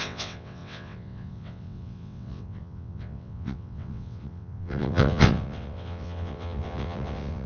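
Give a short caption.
Metal clanks from a steel utility trailer being hitched to a pickup, its coupler and crank jack knocking against the hitch.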